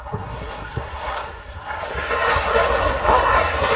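Jet engine noise of a Boeing 787-9 airliner as it lands, a steady rush that grows louder about halfway through, over a low wind rumble on the microphone.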